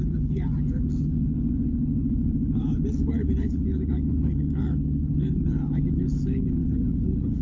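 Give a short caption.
Honda Civic's engine and tyre noise heard from inside the cabin while cruising at highway speed: a loud, steady low drone, with a voice at times over it.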